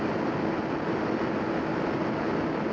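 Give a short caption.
Jet ski engine running hard near wide-open throttle.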